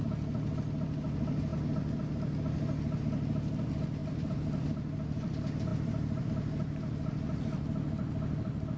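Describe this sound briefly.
Wichmann 3ACA three-cylinder two-stroke diesel engine of 300 hp running steadily with the boat under way, a deep even drone with a faint regular pulsing over it.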